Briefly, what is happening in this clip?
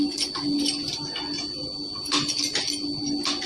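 Light, irregular clinking ticks from glass bangles on a moving wrist, several in quick runs, as dry fruits are dotted onto cake batter by hand.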